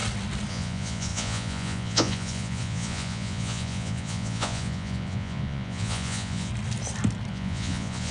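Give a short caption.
Gloved hands tossing a shredded-vegetable salad in a stainless steel bowl: a steady wet rustling and crackling of the vegetables and plastic gloves, with a few sharp clicks scattered through, over a steady low hum.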